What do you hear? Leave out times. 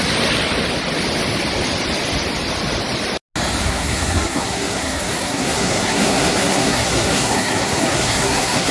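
Sea surf breaking and washing over a pebble and rock shore, with wind on the microphone.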